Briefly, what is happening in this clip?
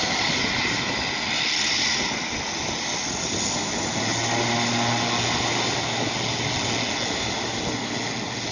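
Twin turboprop engines of an ATR 42 airliner running on the runway.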